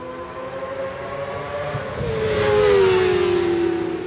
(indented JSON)
{
  "title": "Brands Hatch GP Circuit, West Kingsdown, Longfield, UK - british superbikes 2004 ... supersports ...",
  "date": "2004-06-19 14:15:00",
  "description": "british superbikes 2004 ... supersports 600s qualifying two ... one point stereo mic to minidisk ...",
  "latitude": "51.35",
  "longitude": "0.26",
  "altitude": "151",
  "timezone": "Europe/London"
}